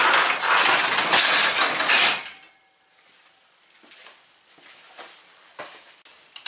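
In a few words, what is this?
garage door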